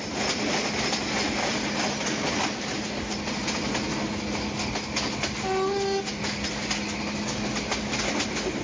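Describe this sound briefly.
Passenger train climbing a steep grade, heard from an open carriage window: carriage wheels clattering on the rails over a steady drone from the Class M6 diesel locomotive working hard at the head of the train.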